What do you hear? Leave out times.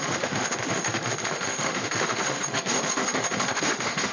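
Wooden roller coaster train, from a Philadelphia Toboggan Company coaster, rolling out of the station and climbing the chain lift hill.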